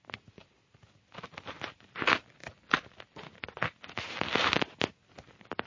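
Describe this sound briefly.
Rustling and scraping close to the microphone.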